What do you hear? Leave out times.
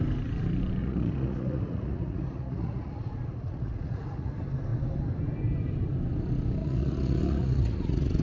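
Street traffic.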